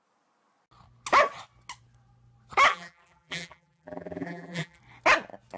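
Small dog barking sharply and growling while playing tug with a plush toy. The barks start about half a second in, with rough growling between them.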